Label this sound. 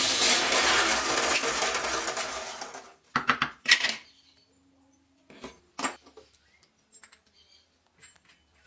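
drill press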